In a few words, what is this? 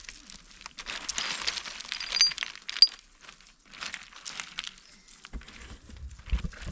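dry grass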